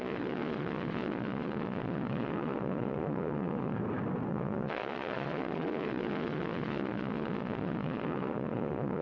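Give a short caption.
Ballistic missile rocket engines at launch: a loud, continuous roar of rushing noise.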